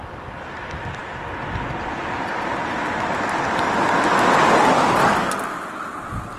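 Chrysler PT Cruiser driving past on an asphalt road: its road and engine noise swells as it approaches, peaks about four and a half seconds in, then fades.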